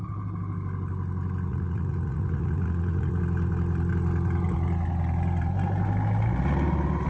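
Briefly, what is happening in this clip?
Twin-turbocharged 6.2 L V8 of a C8 Corvette running at its first fire-up after the turbo kit was installed.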